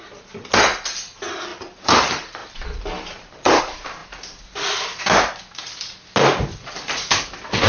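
White plastic packing straps on a large cardboard shipping box being cut and pulled free: about five sharp snaps and slaps, a second or so apart, then a longer scraping rustle near the end as a strap is drawn off across the cardboard.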